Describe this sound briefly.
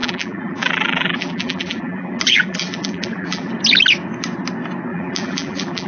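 Male budgerigar's courtship chatter at its reflection in a mirror: short bursts of chirps and warbling, with sharp clicks in between.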